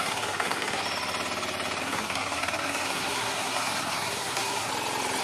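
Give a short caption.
Small air-cooled single-cylinder diesel engine of a walk-behind maize harvester running steadily with a knocking chug, its tone shifting a couple of times as the machine works.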